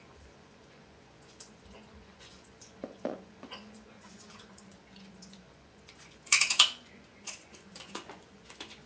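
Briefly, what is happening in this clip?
Snow crab leg shells being cracked and picked apart by hand: scattered crisp cracks and clicks.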